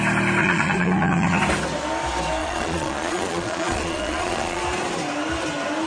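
A car's engine held at high, steady revs through a tyre-smoking burnout. About one and a half seconds in, this gives way to a Toyota Supra's burnout: tyres squealing in a wavering tone over the revving engine.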